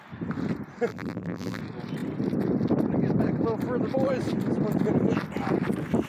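Hurried footsteps crunching on gravel, with wind noise on the microphone.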